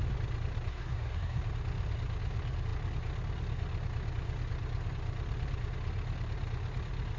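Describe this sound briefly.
Heavy diesel engine of earthmoving machinery running steadily with a low rumble.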